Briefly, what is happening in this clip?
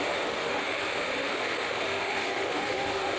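BaBylissPRO hand-held hair dryer running steadily, blowing air through hair, with a steady motor hum under the rush of air.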